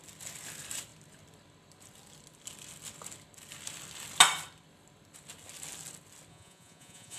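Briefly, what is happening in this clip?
Plastic sheet crinkling and rustling as pastry dough is rolled out on it with an empty bottle used as a rolling pin. A few sharp knocks cut in.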